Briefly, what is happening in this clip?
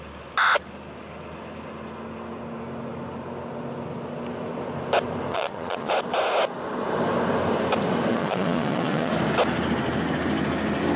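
Norfolk Southern double-stack intermodal freight train rolling through a grade crossing with a steady rumble.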